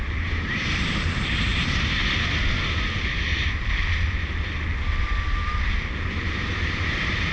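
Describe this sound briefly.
Wind noise from the airflow over the microphone in paraglider flight.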